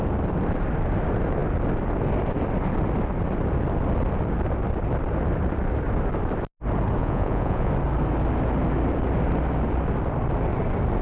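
A motorcycle riding at highway speed: steady wind noise on the microphone over the engine's low running note. The sound drops out for a split second about six and a half seconds in.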